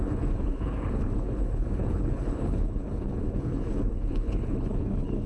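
Steady low rumble of a car on the move, engine and tyre noise heard from inside the cabin.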